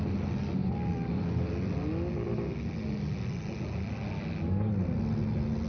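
Several demolition derby cars' engines running together in a loud, continuous din, their pitch rising and falling as they rev.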